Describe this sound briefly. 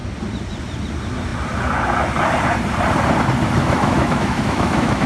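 Sydney Trains Waratah electric passenger train passing close at speed.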